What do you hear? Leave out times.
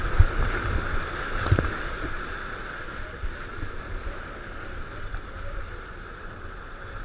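Whitewater rapids rushing steadily around a kayak, heard close up from a camera mounted on the boat's bow.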